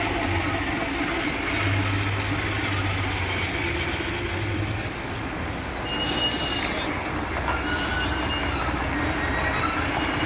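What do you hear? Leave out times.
Diesel engine of a double-decker bus running and pulling away at low speed, a steady low rumble.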